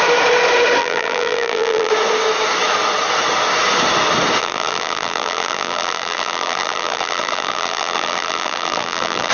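An EU07 electric locomotive passing close at speed, its whine dropping in pitch as it goes by about one and a half seconds in. The loud rumble and clatter of a long container train's wagons rolling past follows.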